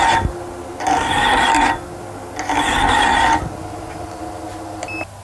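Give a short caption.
Hand file rasping against a metal bolt spinning on a wood lathe.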